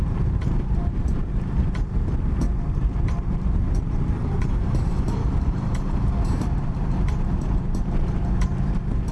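Yamaha V-Star 1300's V-twin engine running at highway cruising speed, together with wind and road noise: a steady, dense low rumble.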